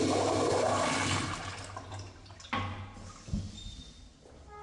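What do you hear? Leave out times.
Commercial flushometer-valve toilet flushing.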